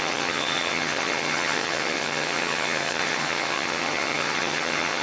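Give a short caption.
Toyota 8FGV25 LP-gas forklift running steadily as it drives and turns, an even hiss-like machine sound with no change in level.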